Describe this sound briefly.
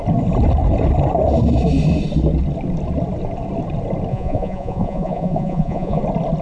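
Scuba regulator breathing underwater.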